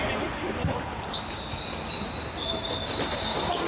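Volleyball being hit during a rally on an indoor court: one sharp, loud hit about a second in and lighter hits near the end. Players' voices can be heard, and a steady high squeal sets in from about a second in.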